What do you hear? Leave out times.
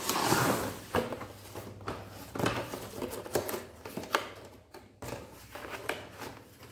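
Hands opening a cardboard shipping box and unpacking a ring light with its cables: irregular rustling and scraping with scattered clattering knocks.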